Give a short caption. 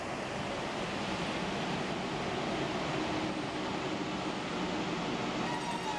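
ChS7 electric locomotive hauling a passenger train, drawing into a station stop. Its running noise, wheels on the rails and the locomotive's machinery, grows steadily louder as it approaches and passes close by.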